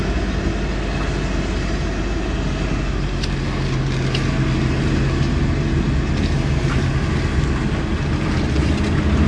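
Suzuki Kei Works kei car heard from inside the cabin, driving slowly with a steady low engine hum and road noise. The engine note gets a little stronger midway. The groaning 'goo' drivetrain noise is absent, a sign that the new viscous coupling has cured it.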